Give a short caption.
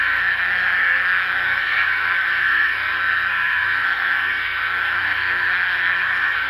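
Small electric gear motor of an automatic cat feeder running, turning a newly cut brass gear meshed with plastic gears.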